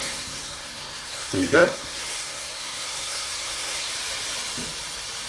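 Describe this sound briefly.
Water hissing and sizzling in a very hot wok, well above the Leidenfrost point, so the water rides on its own vapour layer and skitters around the pan instead of boiling away.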